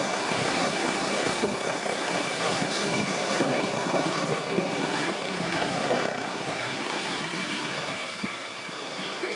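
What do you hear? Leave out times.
MD 902 Explorer twin-turbine NOTAR helicopter lifting off and departing: a steady rotor and turbine noise with a high turbine whine.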